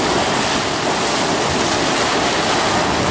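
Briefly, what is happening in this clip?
Geyser erupting at close range: a steady rush of splashing water and venting steam.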